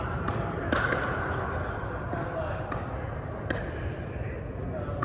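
Pickleball paddles striking a plastic ball during a rally, sharp pops about a second or so apart, over indistinct background voices.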